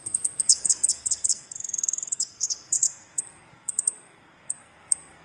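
Caged saffron finch singing: sharp high chips that quicken into a fast phrase of falling notes with a short trill in the middle, then slow back to single chips.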